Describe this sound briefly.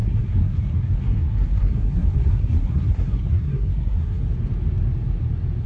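Steady low rumble of a car driving, heard from inside the cabin, with the tyres running on a wet, slushy road.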